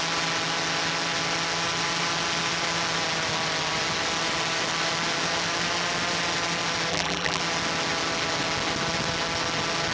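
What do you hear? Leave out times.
Multirotor camera drone's propellers and motors running in flight: a steady whine with a hiss of rotor wash, its pitch wavering slightly as the motor speeds change.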